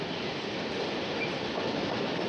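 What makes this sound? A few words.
freight train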